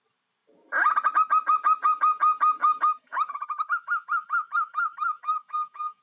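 Female zebra dove (perkutut) calling: two rapid runs of short, clipped notes, about seven a second, starting about half a second in, the second run following straight after the first and slowly fading. A call of this kind is used to lure male zebra doves.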